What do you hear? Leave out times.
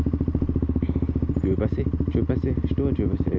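Single-cylinder engine of a KTM 125 Duke with an Akrapovič exhaust, accelerating and shifting up through the gears: the pitch climbs and drops back with each upshift.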